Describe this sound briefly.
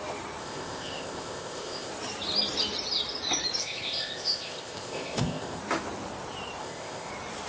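Handling sounds of a cardboard jelly-powder box and a spoon at a small glass jar on a wooden cutting board: scattered clicks, taps and rustles.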